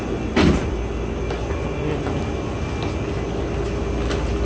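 A single sharp knock about half a second in, over the steady low hum of the shop, with a few faint clicks after it.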